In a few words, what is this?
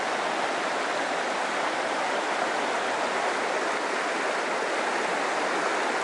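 stream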